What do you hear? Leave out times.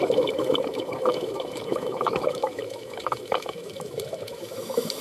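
Scuba diver breathing through a regulator underwater.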